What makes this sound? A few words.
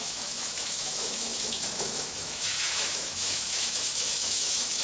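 hose spray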